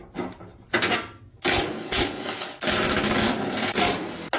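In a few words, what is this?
power drill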